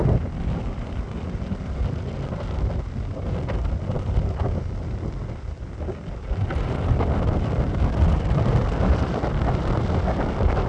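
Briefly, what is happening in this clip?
Engine of a Land Rover Freelander being driven hard across a grass field, with heavy wind buffeting on the microphone. The sound swells and fades in loudness as the car comes and goes.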